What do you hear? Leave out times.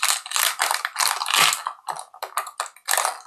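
Foil trading-card pack wrapper crinkling and tearing as a Topps Stadium Club Chrome pack is ripped open by hand.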